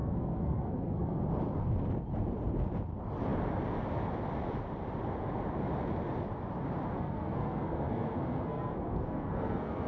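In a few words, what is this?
wind noise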